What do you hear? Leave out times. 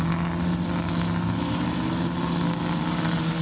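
Square-body Chevy pickup's engine revving hard under load as it pulls a weight-transfer sled.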